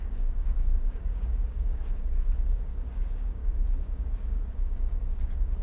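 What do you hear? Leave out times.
Pen scratching on paper in short runs of handwriting strokes, over a steady low hum.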